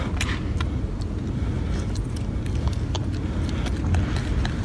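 Golden snub-nosed monkey picking at and eating small bits of food, making scattered faint clicks and ticks over a steady low background rumble.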